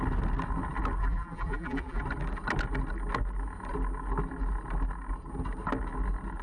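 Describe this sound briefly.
Mongoose Argus fat bike rolling over a dirt track and forest ground, heard through a bike-mounted camera: a steady rumble of tyres and wind on the microphone.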